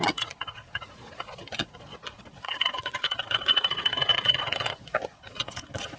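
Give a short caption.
Scattered light clicks and clinks of metal motorcycle fork parts being handled and fitted together.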